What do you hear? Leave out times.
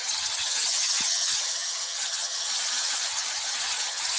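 Marinated barramundi (kodua) pieces deep-frying in hot oil in a pan, sizzling loudly and continuously.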